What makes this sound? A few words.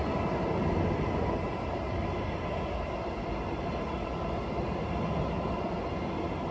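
train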